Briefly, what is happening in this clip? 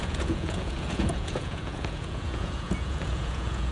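Converted school bus driving over a rutted dirt road: a steady engine and tyre rumble, with rattles and knocks as it jolts over bumps.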